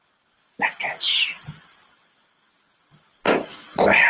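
A single sharp hand clap about three and a half seconds in, after a pause broken only by one soft, whispered word.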